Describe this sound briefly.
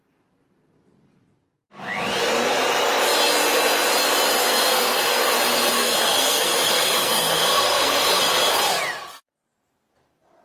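Power saw cutting timber.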